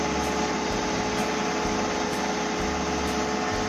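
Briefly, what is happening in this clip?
Heavy diesel machinery running steadily, heard from inside an excavator cab, with a constant whine over the engine's rumble.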